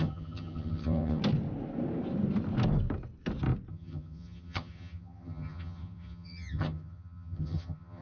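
Metal drop-down fridge slide in a ute canopy being raised and pushed back in: a run of clunks, rattles and a sliding scrape, with a loud knock about two and a half seconds in. About six and a half seconds in comes a short squeak and a thud.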